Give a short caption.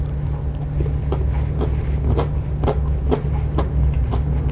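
Close-miked crunching and chewing of crispy buttermilk fried chicken, with many sharp crunches that come thickest late on, over a steady low hum.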